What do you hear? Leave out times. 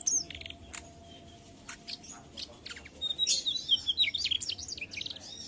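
Mugimaki flycatcher singing: quick, high twittering and swooping notes in short bursts.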